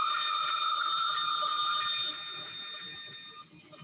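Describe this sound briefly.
Bandsaw blade cutting through plywood: a steady high ringing whine over the hiss of the cut.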